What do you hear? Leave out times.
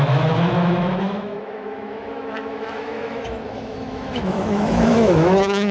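Rally car engines revving high and shifting through the gears as the cars pass at speed. The pitch climbs and drops over and over.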